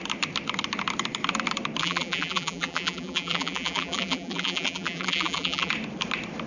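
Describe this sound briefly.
Continuous typing on a Piggy 60% gasket-mount mechanical keyboard with stock Water King switches, dye-sub PBT keycaps and a leaf-spring polycarbonate plate.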